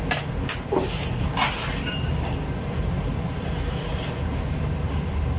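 Steady low rumble of commercial bakery machinery running, with a few short knocks from trays and bread being handled in the first half.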